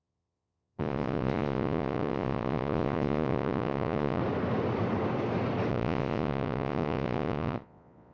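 Loud noise of a subway train running, starting suddenly about half a second in and cutting off abruptly near the end, leaving a much quieter steady hiss with a faint steady tone.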